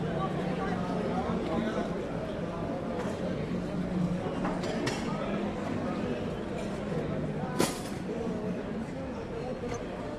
Santiago, Région métropolitaine de Santiago, Chili - Al mercado central
Al mercado central
Santiago, Santiago Metropolitan Region, Chile, 13 December 2008, 14:01